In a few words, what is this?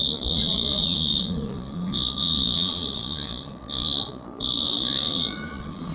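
insect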